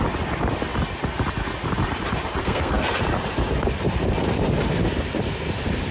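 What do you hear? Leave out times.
Coaches of the Patna–Ranchi Jan Shatabdi Express running along the track, heard from an open doorway: a steady rumble and clatter of steel wheels on the rails, with wind buffeting the microphone.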